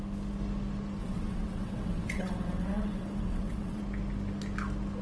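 Eggs being cracked into a stainless steel pot of tomato sauce: a few sharp taps of shell on the pot, with raw egg dripping and plopping into the sauce.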